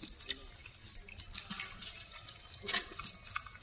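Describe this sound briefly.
Water dripping and splashing from a wet cast net full of climbing perch, with many short slaps and rustles from the fish and the net.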